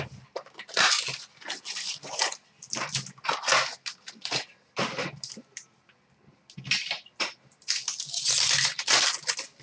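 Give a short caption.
Trading card packs being torn open and their foil wrappers crinkled, with cards handled in between. The sound is an irregular run of short crackling rustles with brief pauses.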